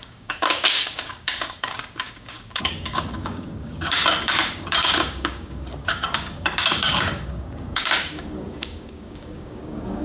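Hands handling small motorcycle hardware: a steel bolt and nut, a bracket and a round indicator light, giving a string of sharp clicks and light metallic clinks, with a low rubbing rumble from about three seconds in.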